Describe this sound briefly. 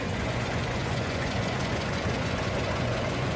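Antique John Deere two-cylinder tractor engines running steadily at low speed as the tractors pass.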